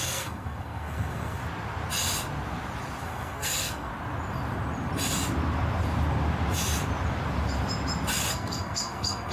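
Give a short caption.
A man breathing hard under exertion during side-plank leg raises.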